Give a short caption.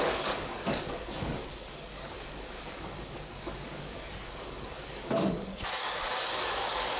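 Pneumatic palletiser moving rows of 4-litre metal cans.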